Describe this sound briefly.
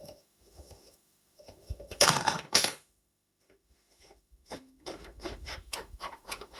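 Metal clicks, taps and clanks of pliers gripping and working loose the crank fittings on a tin coffee grinder.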